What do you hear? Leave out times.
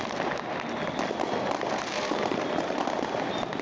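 Many New Year's fireworks going off at once: a dense, unbroken run of bangs and crackles, with a faint high whistle now and then.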